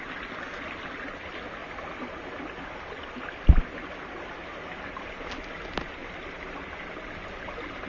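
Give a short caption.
Shallow stream flowing and trickling steadily over rocks.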